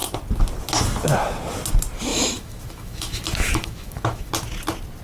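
A wood fire crackling in the open firebox of a small wood stove, with irregular sharp snaps.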